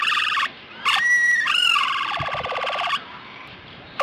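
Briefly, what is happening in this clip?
Capybara calls.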